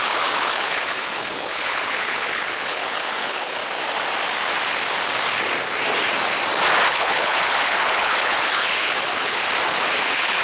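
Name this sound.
wind noise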